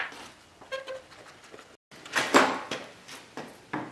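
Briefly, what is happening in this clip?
Pine blocks handled and set against each other on a benchtop, giving a few scattered light wooden knocks.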